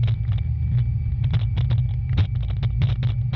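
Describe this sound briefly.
Jet engine noise heard inside a fighter's cockpit as it rolls along the runway: a steady low rumble with a thin high whine.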